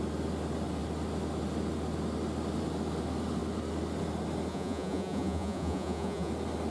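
Steady drone of a Reims Cessna 152's four-cylinder Lycoming O-235 engine and propeller in cruise, heard from inside the cabin.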